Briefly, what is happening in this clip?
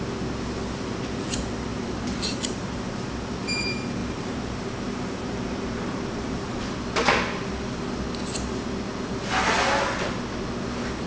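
Steady hum of commercial kitchen equipment, with scattered clicks, taps and short scrapes of a metal spatula against a stainless steel bowl as cream cheese is spread onto bagels.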